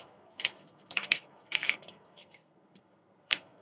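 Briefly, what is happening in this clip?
Water spinach (kangkung) being broken up by hand: a string of about ten crisp snaps and crackles at irregular intervals as the stems are snapped and the leaves stripped.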